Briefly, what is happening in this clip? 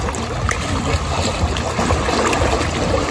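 Small sea waves lapping and splashing against shoreline rocks.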